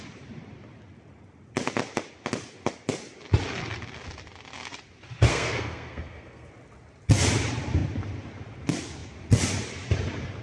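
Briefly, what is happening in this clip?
Aerial firework shells bursting with sharp bangs, each trailing off in a long rolling echo.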